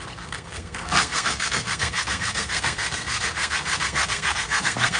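A chromatic harmonica slider being hand-sanded on 60-grit sandpaper: quick, even back-and-forth scratchy strokes, several a second, which pick up in pace and loudness about a second in.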